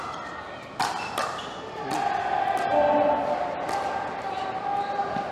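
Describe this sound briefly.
A pickleball rally.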